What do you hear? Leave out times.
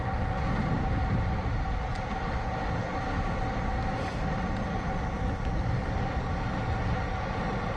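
Steady wind and road rush on a moving action camera's microphone, with a constant hum of several steady tones over it, from a ride at a steady pace.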